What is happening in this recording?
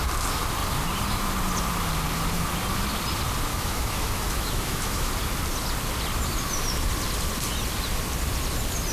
Farm in early afternoon (Sheeps, Dog, Birds...)
A farm in Portalegre, Portugal. You can hear sheeps, a dog in the distance, birds...
Recorded with a Zoom H1n.
field-recording, dog, soft, nature, cold, ambiance, bird, bleat, wind, bark, ambient, light, trees, sheeps, bleating, barking, leaves, forest, winter, birds, fie